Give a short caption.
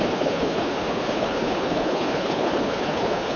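Fast, shallow mountain river running steadily over rocks and riffles.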